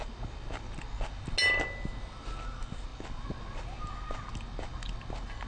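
Chewing a piece of raw poblano-type pepper, with a run of small crisp crunches and one sharper click a little under one and a half seconds in.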